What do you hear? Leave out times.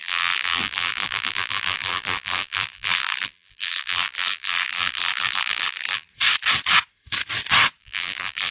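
Velcro hook tape scratched rapidly back and forth against loop tape: a dense run of crisp, scratchy strokes.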